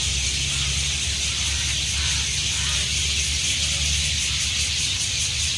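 Many birds calling and chattering at once in the tree canopy, a dense, unbroken high-pitched din of a gathering at dusk. A low rumble runs underneath.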